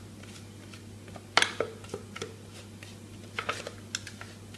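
Plastic spatula scraping and knocking against the inside of a stainless-steel Thermomix mixing bowl as cake batter is scraped out into a pan. There are a few sharp knocks, the loudest about one and a half seconds in and a couple more near four seconds, with small clicks between.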